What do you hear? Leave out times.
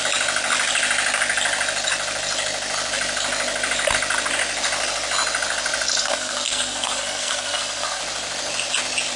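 Warthog cropping and chewing grass.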